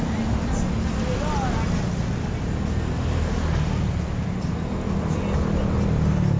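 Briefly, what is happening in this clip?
Street traffic of motorbikes and cars passing close by, the engine and tyre sound swelling and fading with each pass. Three passes stand out as louder.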